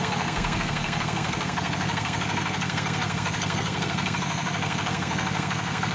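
Floating feed-pellet machine running steadily, its engine giving a fast, even pulsing.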